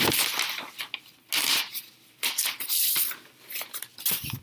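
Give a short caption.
Irregular bursts of rustling and tapping: handling noise close to the microphone.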